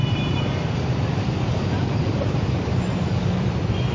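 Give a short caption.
Motorbike and scooter engines in dense city traffic running with a steady low hum while the traffic waits at a light.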